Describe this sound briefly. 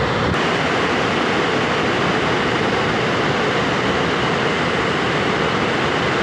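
Steady wind buffeting the microphone over the rush of surf breaking on the beach.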